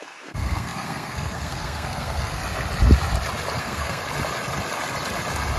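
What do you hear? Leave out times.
Courtyard fountain's jets splashing steadily into a tiled basin, with gusts of wind buffeting the microphone.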